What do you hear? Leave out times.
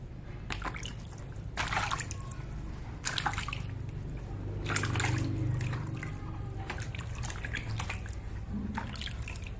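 Water in a plastic basin splashing and dripping as hands scoop and rub it over a baby monkey being bathed, in irregular small splashes and drips.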